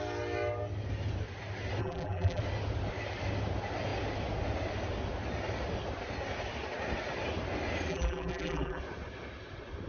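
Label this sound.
passenger train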